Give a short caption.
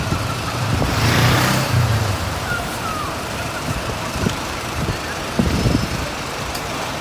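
City street traffic noise.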